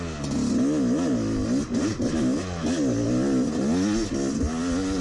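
Yamaha 250 two-stroke dirt bike engine revving up and down repeatedly as the rider works the throttle along a twisty trail, its pitch rising and falling over and over.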